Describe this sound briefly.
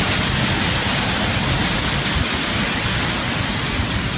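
Heavy rain pouring onto a street and pavement.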